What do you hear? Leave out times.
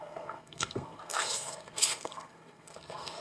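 Close-up eating noises: wet chewing and smacking of a mouthful of stir-fried instant noodles, mixed with sharp clinks and scrapes of two metal forks on a plate as the noodles are worked loose.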